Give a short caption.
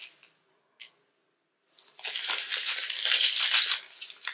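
Foil wrapper of a trading-card pack crinkling and tearing as it is ripped open by hand.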